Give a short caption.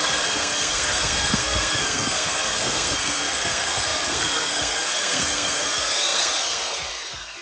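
A high-speed electric motor, like that of a vacuum or power tool, runs steadily with a high whine over a loud rushing noise.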